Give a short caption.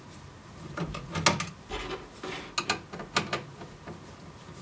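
Screwdriver working the screws out of the metal back panel of a Sony CDP-CX350 CD changer: scattered clicks, taps and short scrapes of metal on metal.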